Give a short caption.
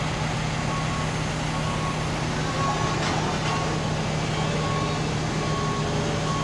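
Heavy diesel engines of paving-crew vehicles (dump truck and asphalt roller) running steadily.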